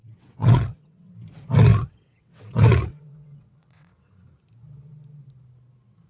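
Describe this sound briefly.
White lion's roaring bout: a long roar.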